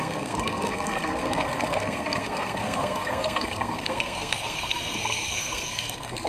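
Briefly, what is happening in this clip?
Scuba regulator breathing underwater.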